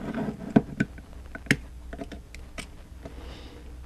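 A small flat-head screwdriver and fingers prying at the plastic case of a Mares Genius dive computer, the outer bracket being spread to free its plastic clips: several light, irregular clicks of tool and plastic.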